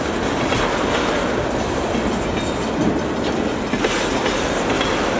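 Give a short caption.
Freight cars, mostly tank cars, rolling past at speed: steel wheels rumble steadily on the rails, with repeated clacks as wheel sets cross the rail joints.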